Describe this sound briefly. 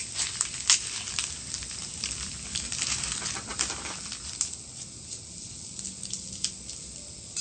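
Chopsticks and a wooden spoon tapping and scraping as rice, egg and spam are handled on sheets of dried laver, making scattered light clicks and crinkles over a steady soft hiss.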